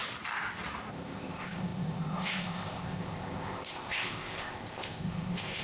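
Crickets trilling at night, a steady, high, finely pulsed chirring, with a few scattered footsteps.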